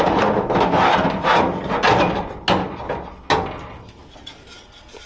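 Steel window regulator being worked inside a truck door shell: metal scraping and rattling against the sheet metal, with two sharp clunks near the middle, then quieter rattling.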